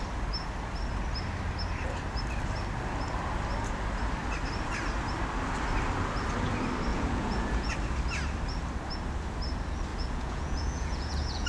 Kaliningrad, Russia, standing at submarine
Museum of Oceans, standing at russian submarine
Kaliningrad, Kaliningradskaya oblast, Russia, 8 June 2019, 19:25